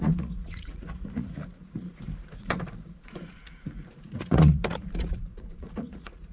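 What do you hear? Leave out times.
A crappie being reeled in and landed in a small fishing boat.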